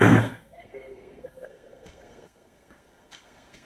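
A man coughs once, a short sharp burst, followed by faint low murmuring and a few light clicks.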